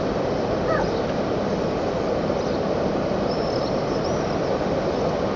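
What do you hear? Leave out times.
Cruiser's inboard engine running steadily at low revs as the boat creeps forward.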